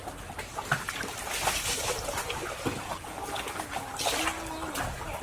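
Rice being washed by hand in a large metal basin of water: hands stirring and rubbing the grains, with the water sloshing, splashing and trickling irregularly. This is the rice-washing step in making Khmer rice noodles.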